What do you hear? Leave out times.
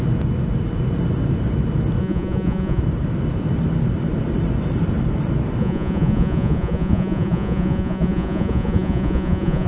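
Cabin noise inside a Boeing 737-800 on approach, heard from a window seat over the wing: a deep, steady roar of the CFM56 turbofan engines and air rushing past the fuselage.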